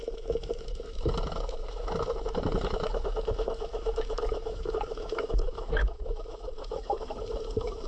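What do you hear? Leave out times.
Water sloshing and bubbling with many scattered sharp clicks over a steady low hum.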